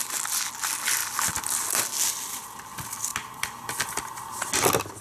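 Plastic shrink wrap being torn and peeled off a DVD case, crinkling and crackling with many sharp little clicks, and a few louder clicks near the end.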